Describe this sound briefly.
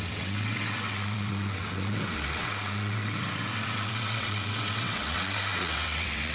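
Peugeot 405 four-cylinder petrol engine running, its speed rising and falling a few times. It now runs because the broken fuel pump wire that had cut the fuel supply has been reconnected.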